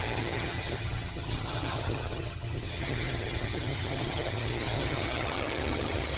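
Sea waves washing in, heard as a steady rushing noise, over a low steady hum that cuts off about five and a half seconds in.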